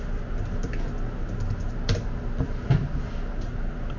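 Typing on a computer keyboard: scattered, irregular key clicks, the sharpest a little past halfway.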